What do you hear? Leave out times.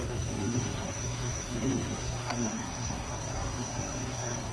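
An owl hooting in three bouts of several short hoots each, the notes stepping between a higher and a lower pitch, over a steady high-pitched insect trill.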